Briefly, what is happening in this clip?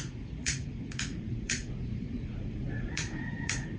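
Inline cord switch of a swing-arm desk lamp clicked on and off repeatedly: about eight sharp clicks, loosely in pairs.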